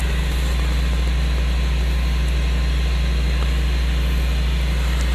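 Steady low hum of a Ninja indoor smart grill running while it preheats.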